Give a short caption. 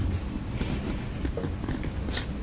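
Pen writing on a lined notebook page: faint, intermittent scratching of the tip across the paper, with a steady low hum beneath.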